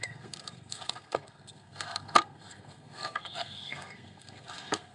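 Hands kneading soft maida dough in a large steel bowl: a soft squishing and pressing with irregular sharp clinks, a few louder ones about a second apart near the middle and one near the end.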